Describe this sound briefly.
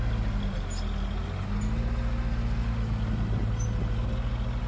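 Heavy diesel engine running.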